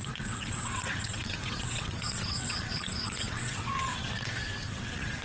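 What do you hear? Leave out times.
Several cats crunching dry kibble: a continuous scatter of sharp crunches and clicks, with short chirping calls and a steady low hum in the background.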